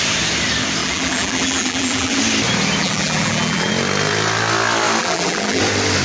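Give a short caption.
A motor vehicle's engine running close by.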